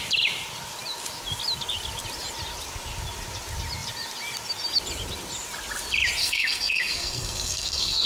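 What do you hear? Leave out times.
Small birds singing in short chirps and rapid trills, over low rustling and soft thumps.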